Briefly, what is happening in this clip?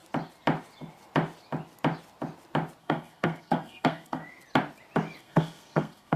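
A damp cloth dabbed again and again onto a painted MDF board on the workbench, making short dull pats.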